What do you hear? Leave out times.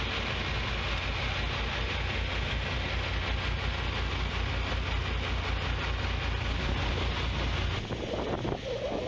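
John Deere farm tractor engine running steadily as the tractor drives past.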